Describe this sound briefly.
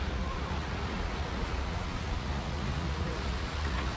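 Log flume ride in motion: a steady rush of water and air noise over a low rumble.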